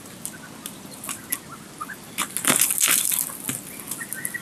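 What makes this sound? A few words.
crunching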